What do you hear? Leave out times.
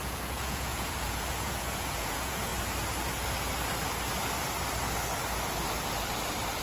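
Many jets of a large fountain splashing down into its basin: a steady rush of falling water.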